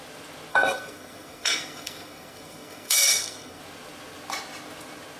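Metal ladle clinking against an enamelled cast-iron casserole and a ceramic plate as stew is served: three sharp clinks with a short ring about a second apart, then a fainter knock near the end.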